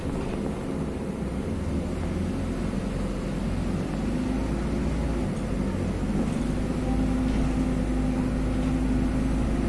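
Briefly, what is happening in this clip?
LiAZ 5292.21 city bus heard from inside while driving: engine and drivetrain running with road and tyre noise, the engine note changing as the bus changes speed.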